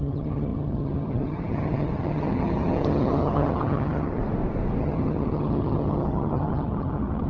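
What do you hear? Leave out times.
Outdoor street ambience heard while walking.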